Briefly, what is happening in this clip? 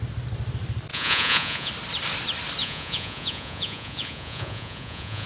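Outdoor rural ambience: a low hum with steady high insect tones.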